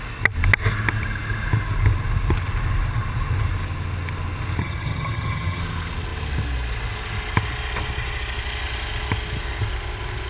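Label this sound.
snowmobile engine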